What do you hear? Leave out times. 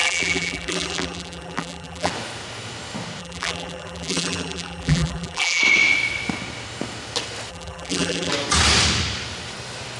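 Sharp knocks of softballs being hit and landing on turf or in a glove, echoing in a large indoor hall. Two of the knocks carry a brief ringing ping. There are short shouts between them.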